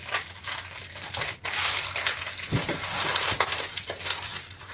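Plastic wrapper of a Cadbury Curly Wurly bar being torn open and crinkled by hand, an irregular run of crackling rustles.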